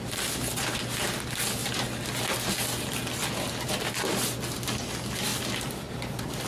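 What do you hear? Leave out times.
Thin plastic mailer bag being torn open and peeled off a cardboard box, crinkling and rustling unevenly.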